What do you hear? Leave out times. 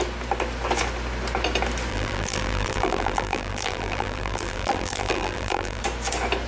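Irregular small metal clicks and taps as the self-adjuster screw of a Fox-body Mustang rear drum brake is turned in by hand and with Robo-Grips pliers to collapse the brake shoes. A steady low hum runs underneath.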